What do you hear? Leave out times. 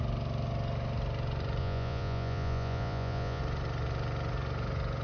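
Motorboat engine running steadily with a low, evenly pulsing rumble.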